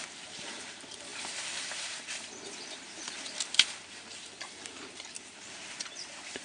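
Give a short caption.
Foliage rustling and stems crackling as mountain gorillas move through dense undergrowth and feed on wild celery.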